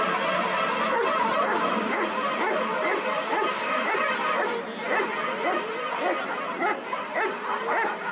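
Dogs barking again and again, short barks coming about twice a second and overlapping at different pitches.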